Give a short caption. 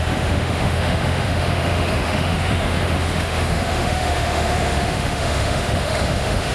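BMW boxer-twin touring motorcycle engine droning steadily at cruising speed, with wind rushing over the bike-mounted microphone.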